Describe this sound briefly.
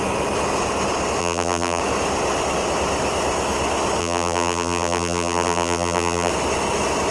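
SNCF BB 67400-class diesel-electric locomotive standing with its diesel engine running, a loud steady drone with a steady high whine over it.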